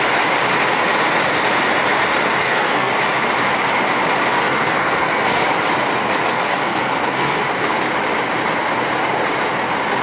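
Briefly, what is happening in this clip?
Ride-on miniature train running along its track, heard from one of its cars: a steady rolling rattle of the wheels on the rails that does not break or change.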